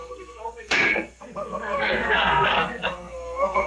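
A single sharp slapstick smack about a second in, with wordless vocal sounds from the men before and after it.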